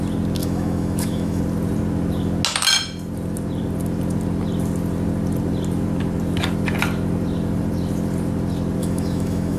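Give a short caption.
Snail shells clicking against glass and against each other as cooked snails are pulled out by hand.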